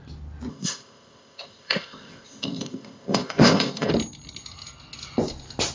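Metal brackets and roller frame of a Big League Lawns Checkmate striping kit clattering and knocking as the loosely bolted roller is shifted by hand to centre it behind the mower. The loudest clatter comes about halfway through, with a few lighter clicks before and after.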